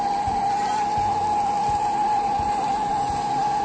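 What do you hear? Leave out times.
Two gas blowlamps burning steadily under a spade used as a frying pan, a constant hiss with a steady tone through it, as bacon and sausages fry on the hot metal.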